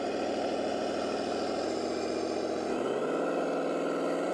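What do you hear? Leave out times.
Radio-controlled crawler truck running with a steady engine-like hum of several tones.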